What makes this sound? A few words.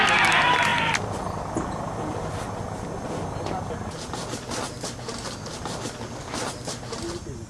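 voices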